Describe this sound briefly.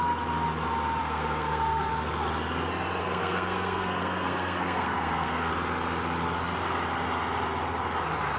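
Kubota MU4501 tractor's four-cylinder diesel engine working hard under heavy load, its pitch rising and falling several times as it revs up and eases off. It is straining to haul a loaded two-axle trolley stuck in deep rice-field mud.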